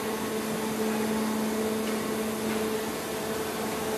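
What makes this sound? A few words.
motor hum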